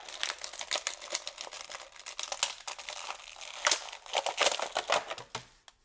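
Thin clear plastic blister packaging crinkling and crackling in a quick, irregular run of clicks as hands bend it and pull an action figure free.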